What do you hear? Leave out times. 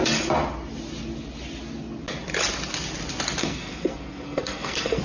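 Kitchenware being handled and set down on a wooden table.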